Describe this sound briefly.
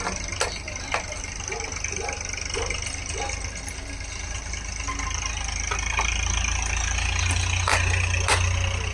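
Scattered light clicks and taps of gloved hands handling a MacBook Air's aluminium bottom panel and its tiny screws.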